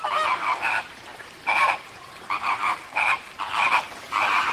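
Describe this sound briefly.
A sequence of animal sounds.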